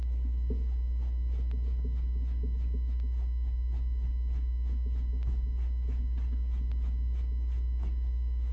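A white cloth towel rubbed quickly back and forth over the canvas of a handbag, working in a spot-test of suede cleaner, in a run of faint, even strokes about three a second. A steady low hum runs underneath and is the loudest sound.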